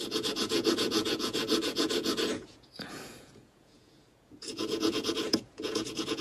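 Graphite pencil scratching across a paper Zentangle tile in quick, short back-and-forth shading strokes, about ten a second. The strokes stop for about two seconds midway, then start again.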